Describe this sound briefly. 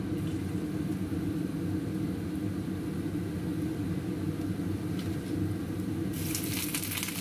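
Steady low rumble of a kitchen stove setup under a heating wok.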